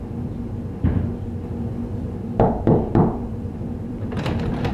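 Knuckles knocking on an apartment door: one knock at the start, a lighter one about half a second in, then three quick knocks about two and a half seconds in. Near the end comes a quick run of light clicks.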